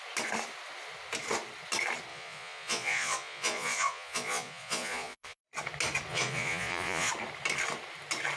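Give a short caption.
A flat metal spatula scrapes and clatters against a metal kadai while stirring grated coconut, milk and freshly added sugar as the sugar melts into the mixture.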